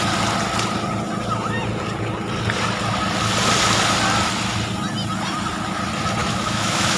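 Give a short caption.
Beach ambience with a steady low engine hum throughout, over wind and surf noise, with faint distant voices.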